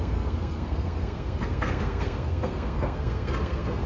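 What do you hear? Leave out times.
Hiroshima Electric Railway 800-series tram rolling along street track, its wheels rumbling on the rails with scattered clicks.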